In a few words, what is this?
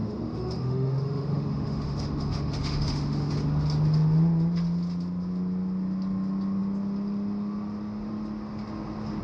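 car engine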